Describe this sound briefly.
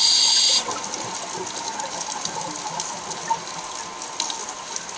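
A scuba diver breathing through a regulator underwater.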